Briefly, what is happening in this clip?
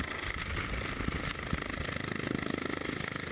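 Helicopter landing close by in snow.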